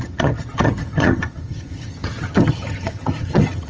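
Quarter-inch nut driver backing out the screws that hold an ice maker in a freezer: a few light clicks and knocks of the tool and screws against the plastic mounting brackets.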